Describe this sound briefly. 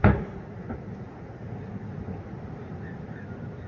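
Aerial fireworks shells bursting.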